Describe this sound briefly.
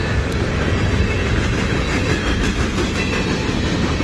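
Freight cars of a CSX mixed freight train rolling steadily past, a continuous rumble with the rapid clickety-clack of steel wheels over rail joints.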